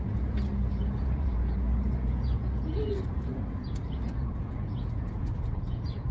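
Outdoor ambience: small birds chirping here and there over a steady low rumble, with a short cooing call about two and a half seconds in.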